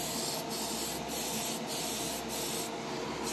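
Tamiya Fine Surface Primer aerosol can spraying in a steady hiss as light coats go onto a model car body, with a short break about two and a half seconds in.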